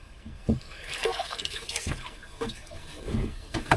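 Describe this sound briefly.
Water splashing and sloshing.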